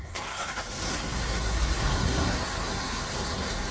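A vehicle engine running, a steady rumble that grows louder towards the middle and eases off slightly.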